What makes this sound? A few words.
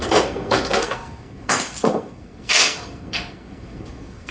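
impact wrench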